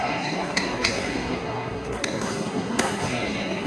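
Badminton doubles rally: a few sharp racket strikes on the shuttlecock, with short high squeaks of shoes on the court mat in between, in a hall that echoes.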